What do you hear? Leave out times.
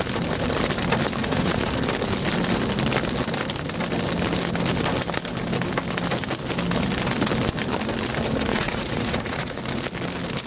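Heavy rain and hail pelting the car's roof and windshield in a dense, steady patter of countless small hits, heard from inside the car. The car's engine hums low and steady underneath.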